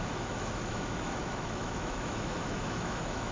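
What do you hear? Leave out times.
Steady road and engine noise inside a car cruising on a motorway.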